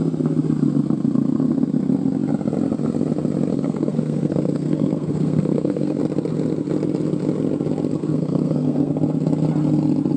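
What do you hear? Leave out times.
Lamborghini Diablo SE30 Jota's 5.7-litre V12 running loudly at idle through its open exhaust.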